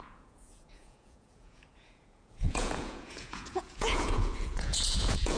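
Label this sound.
tennis ball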